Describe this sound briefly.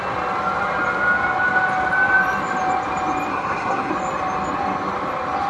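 H0 model freight train running past.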